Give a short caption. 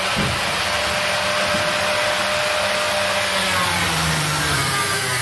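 Handheld electric power tool cutting into the steel bars of a cage.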